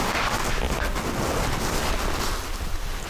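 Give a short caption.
Rustling, scuffing and camera-handling noise from a person clambering over a fence.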